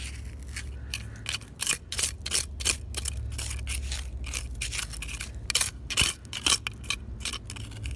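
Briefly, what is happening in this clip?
Hands raking and scraping through gritty river-foreshore mud full of pottery, brick and clay-pipe fragments: an uneven run of short scrapes and crunches over a steady low rumble.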